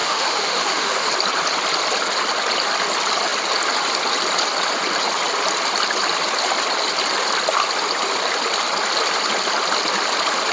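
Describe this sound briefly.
Fast-flowing shallow stream splashing over rocks: a steady, even rush of water that holds the same level throughout.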